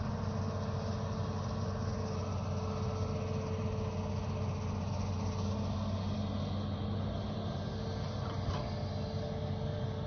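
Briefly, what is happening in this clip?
Hitachi hydraulic excavator's diesel engine running steadily as it digs and dumps mud, with four brief knocks spread through the sound.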